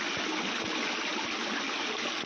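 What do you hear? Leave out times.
Shallow rocky creek running over stones: a steady rush of water.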